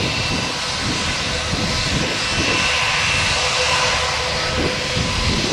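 Airbus A320-family airliner's twin jet engines running as it rolls on the runway: a steady roar with a high whine on top, growing a little louder about halfway through.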